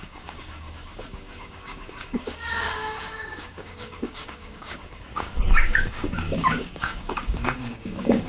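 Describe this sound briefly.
American Bully puppies nursing.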